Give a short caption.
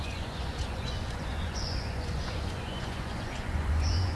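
Backyard ambience: small birds chirping briefly now and then over a low steady rumble.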